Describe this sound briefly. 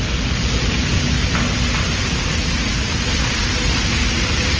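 Water jets of a splash-pad fountain spraying and splashing down onto paving, a steady hiss over a low rumble.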